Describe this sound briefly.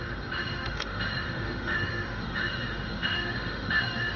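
Metrolink passenger train approaching, its locomotive bell ringing in a steady repeated beat that grows louder as the train nears.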